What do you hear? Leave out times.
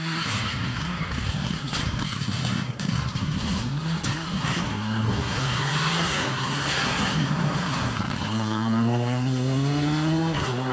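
Mitsubishi Lancer Evolution X rally car's turbocharged four-cylinder engine at full throttle on a stage, its pitch stepping down and up with gear changes and sharp crackles and pops off the throttle.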